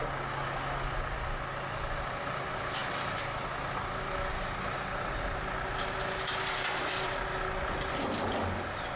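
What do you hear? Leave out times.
Hitachi 245 excavator's diesel engine running steadily under load as its hydraulics dig and swing.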